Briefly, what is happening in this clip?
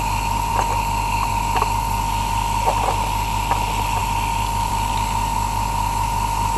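Steady machine-like hum with a constant whine, broken by a few light clicks and one knock.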